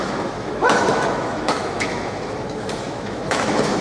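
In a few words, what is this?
badminton shuttlecock hit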